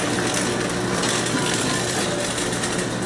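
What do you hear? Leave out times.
Electric meat strip-cutting machine running with a steady motor hum, its rotating circular blades slicing pieces of cooked meat fed into the hopper.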